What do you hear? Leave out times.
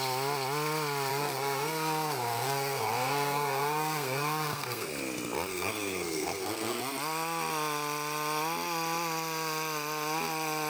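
Two-stroke 3800-class chainsaw fitted with a 5200 carburetor, cutting through a tree trunk. The engine pitch repeatedly sags as the chain loads up in the wood and climbs back as it frees.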